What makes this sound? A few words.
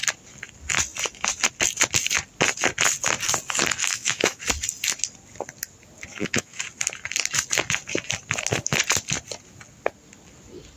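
paper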